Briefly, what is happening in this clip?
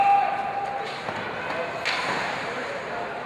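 Ice hockey arena sound.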